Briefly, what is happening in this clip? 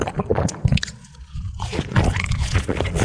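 Close-miked crunching and chewing of a seasoning-coated fried cheese stick.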